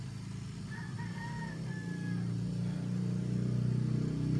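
A rooster crowing once, a pitched call lasting about a second and a half, over a steady low mechanical hum that grows louder near the end.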